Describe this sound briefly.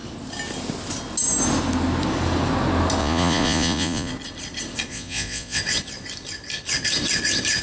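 Small hand file scraping back and forth on the crown race seat of a chromed bicycle fork, in spells of quick strokes with pauses between them. The seat is being filed down so the headset's lower race will fit on.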